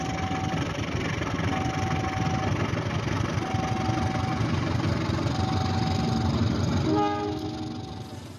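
Diesel locomotive hauling a passenger train past: a heavy low engine rumble with wheel noise on the rails. A single high tone sounds four times, about every two seconds. About seven seconds in there is a brief cluster of tones, and then the rumble fades.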